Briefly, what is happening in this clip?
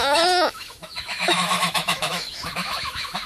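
Domestic geese calling: two long, wavering honks.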